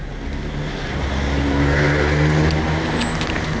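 A car driving by, its engine and road noise swelling to a peak about halfway through, then easing off a little.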